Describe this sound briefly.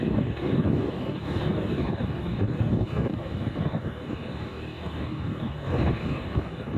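Steady rumbling road noise from a moving vehicle travelling at speed, with wind buffeting the microphone.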